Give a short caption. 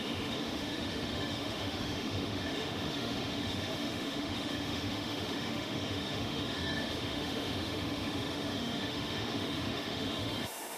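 CNC lathe running, its spindle turning a metal lock pin while the tool cuts it, giving a steady machining noise.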